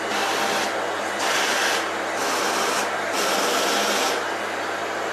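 Agaro Twister 2200-watt canister vacuum cleaner running just after being switched on: a steady motor hum with an airy suction hiss that swells and fades several times.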